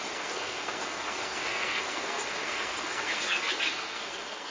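Steady outdoor ambient hiss, like running water, with a few faint bird chirps, most noticeable about three and a half seconds in.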